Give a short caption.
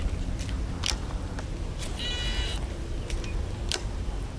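Baitcasting reel being cranked in two short bursts during a lure retrieve, each a brief whirring whine, with two sharp clicks in between and a low steady hum underneath.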